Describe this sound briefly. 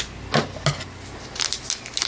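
Foil hockey card pack wrapper crinkling and tearing as it is opened, with quick clicks and rustles of cards being handled.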